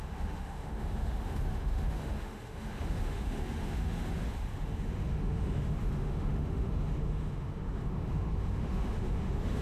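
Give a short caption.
Road and wind noise of a moving car.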